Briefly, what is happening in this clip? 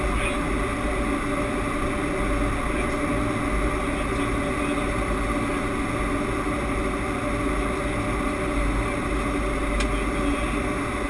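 Steady cockpit noise of a Boeing 767 on approach: a constant rush of air and engine hum with steady whining tones.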